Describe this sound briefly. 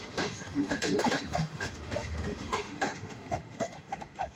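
Passenger train coaches passing close by at slow speed, their wheels clattering and knocking over the rail joints.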